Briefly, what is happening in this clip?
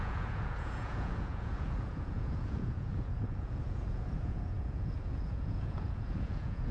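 Steady deep rumble of road and wind noise while travelling along a road.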